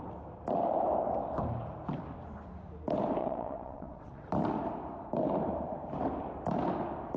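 Padel rally: the ball pops sharply off the rackets and the court about once a second, each hit ringing out in a long echo under the covered hall's dome.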